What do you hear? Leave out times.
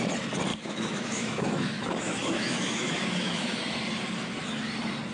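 Electric R/C monster trucks racing flat out on a concrete floor: motors and gears whining, with tyre noise and several sharp knocks as they land off the ramps.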